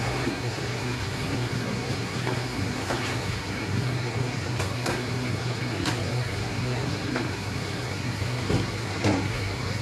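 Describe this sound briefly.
Steady electric hum of an induction cooktop running under a pan of chicken gravy.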